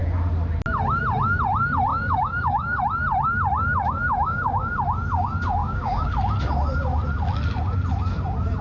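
Police-car siren on the yelp setting, rising and falling about four times a second, starting about half a second in over a steady low rumble.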